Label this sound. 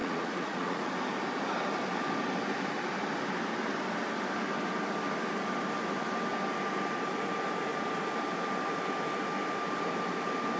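air blower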